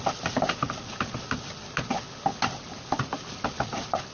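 Wooden spatula tapping and scraping against a frying pan as a mashed potato mixture is stirred and fried: an irregular run of light knocks, several a second.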